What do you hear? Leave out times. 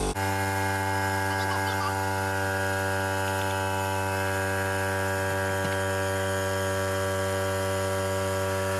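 Electric air compressor motor running with a steady, loud hum.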